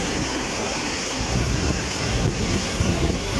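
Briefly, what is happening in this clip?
Steady rush of turbulent floodwater pouring out below the Chao Phraya Dam's open gates during a heavy release, with gusts of wind on the microphone.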